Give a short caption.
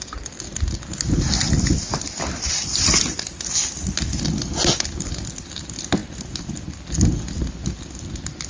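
Small kindling fire crackling, with irregular sharp pops as the split sticks catch, and birds chirping faintly now and then.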